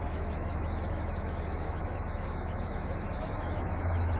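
Two tractor diesel engines running hard under load as they pull against each other, chained back to back. The deep rumble is steady and grows louder about four seconds in.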